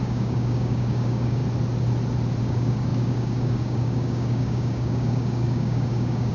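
Commercial kitchen machinery running with a steady low hum.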